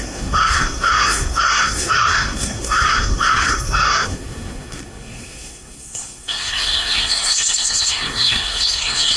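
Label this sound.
crow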